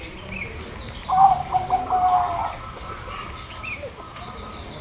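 Caged Bangkok-strain zebra dove (perkutut) giving a short burst of staccato cooing about a second in. Other small birds chirp repeatedly in the background.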